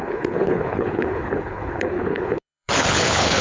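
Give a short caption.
Heavy rain pouring onto a flooded street, with water rushing and scattered sharp ticks of drops.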